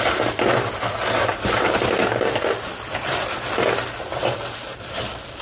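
Ceramic bio-rings poured from a plastic bag into an aquarium filter compartment, clattering against each other and the tray in bursts of rattling clicks, with the bag crinkling.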